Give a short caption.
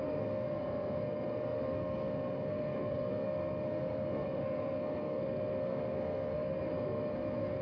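Mobula 7 micro FPV quadcopter's small brushless motors and propellers buzzing in flight: a loud, steady high whine over a rough hiss, its pitch wavering only slightly.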